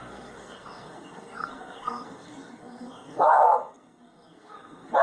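Shiba Inu barking twice, loud sharp barks about a second and a half apart, the second a little longer. They are alert barks at a bird stuck in the bush.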